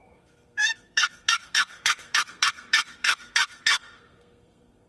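Turkey yelping: a run of about eleven loud, evenly spaced yelps, about three a second, lasting around three seconds.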